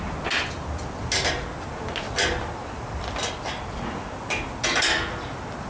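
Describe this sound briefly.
Barbecue grill parts being assembled: scattered metal clanks and knocks, about nine at uneven intervals.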